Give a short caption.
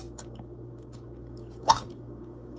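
Metal lid twisted off a glass mason jar.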